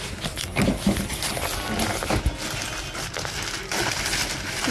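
Shop checkout sounds: footsteps on a hard floor, scattered clicks and knocks, and the rustle of a plastic carrier bag as shoes are packed.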